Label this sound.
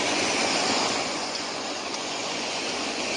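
waterfall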